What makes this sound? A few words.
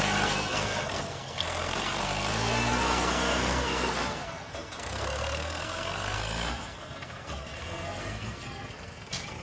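tractor engine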